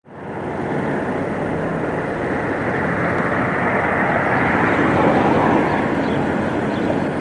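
Steady rushing outdoor noise that fades in just after the start. From about seven seconds in there are a few faint, short gull calls.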